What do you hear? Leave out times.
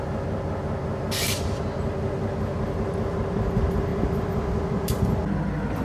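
EMD SW1500 switcher locomotive's 12-cylinder diesel engine running steadily as the locomotive rolls slowly closer, growing louder.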